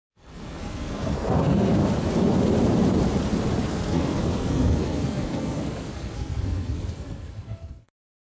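Thunderstorm: rain with a long rolling rumble of thunder that swells about a second in, slowly fades, and cuts off suddenly near the end.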